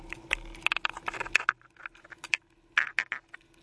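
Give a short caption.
Underwater sound picked up by a GoPro in its housing on a weighted fishing rig: rapid, irregular clicks and knocks as the rig shifts and bumps.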